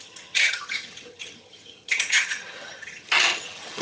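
A hen's egg being broken open over a ceramic bowl: light clicks and crackles of the shell being pulled apart and the egg dropping in, with a sharper knock a little after three seconds in.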